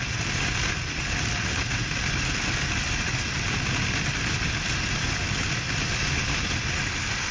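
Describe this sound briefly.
Rush of wind and engine of a 2012 BMW F800GS parallel-twin motorcycle ridden at highway speed.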